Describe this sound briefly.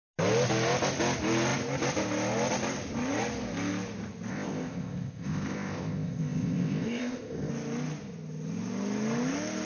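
Tube-frame rock buggy's engine revving hard and repeatedly under load as it climbs a steep dirt hill.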